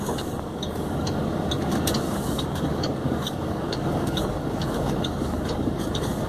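Cab interior of a moving VW Constellation 24-280 truck: steady diesel engine and road noise, with faint ticks about twice a second.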